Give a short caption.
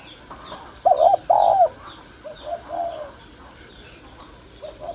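Spotted dove cooing.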